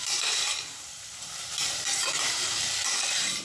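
Metal ladle stirring vegetables frying in an open aluminium pressure cooker, scraping against the pot several times over a light sizzle.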